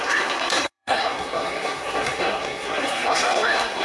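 Spectators at a football ground talking and calling out, several voices overlapping, with a few sharp knocks among them. The sound cuts out completely for a moment about a second in.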